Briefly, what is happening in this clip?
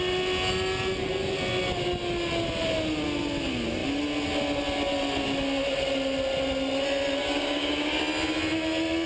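Racing motorcycle engine heard onboard, running hard at high revs, its pitch rising and falling through the corners.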